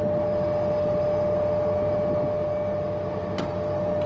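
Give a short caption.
Rolling Airframe Missile launch from a shipboard launcher: a steady background with one held tone.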